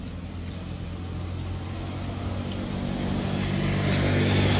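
A motor vehicle's engine running with a steady low hum, growing louder as it approaches, with a rising rush of noise from about halfway in.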